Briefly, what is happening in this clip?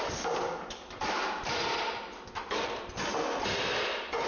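Cylinder-driven test rig cycling.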